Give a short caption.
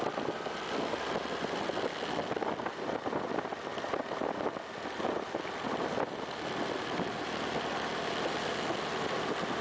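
Honda CB1300's inline-four engine running at a steady road pace under a dense rush of wind over the bike-mounted microphone.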